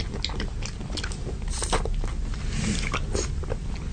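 Close-miked biting and chewing of Hershey's almond chocolate ice bars: a run of short, sharp crackles as the chocolate shell breaks, with chewing in between.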